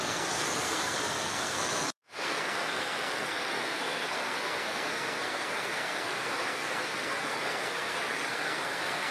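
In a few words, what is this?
river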